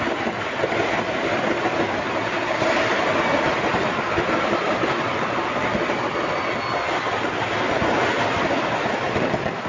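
A large crowd cheering and shouting loudly and steadily, with a few voices rising above it.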